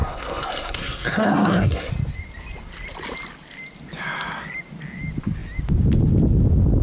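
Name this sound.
fish splashing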